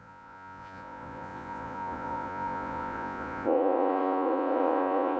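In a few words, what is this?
train horn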